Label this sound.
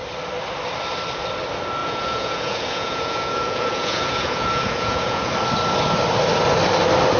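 freight train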